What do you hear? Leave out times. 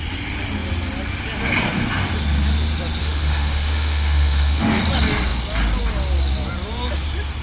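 A heavy diesel truck engine running as the loaded truck drives slowly along the pier and up the ferry's loading ramp.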